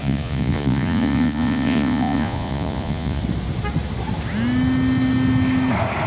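A car engine revved hard three times, each time rising quickly, held high for about a second and a half, then dropping back, about three and a half seconds apart. A harsh, rough noise comes near the end.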